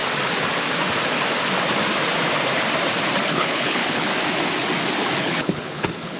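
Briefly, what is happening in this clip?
Small creek rushing over rocks and little cascades, a steady even rush.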